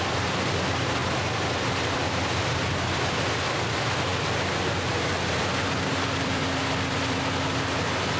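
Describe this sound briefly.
Steady rush of wind and choppy waves breaking, with wind noise on the microphone.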